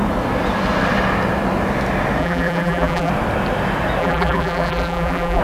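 Tobu Railway electric train running at a distance: a steady rumble with a faint whine that swells slightly about half a second in.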